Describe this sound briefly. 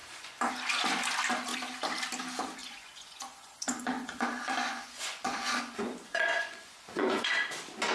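Liquid sloshing and splashing in a plastic pail as cutting-coolant concentrate is poured into water and stirred in, in several spells, with sharp knocks of containers and a stir stick against the pail.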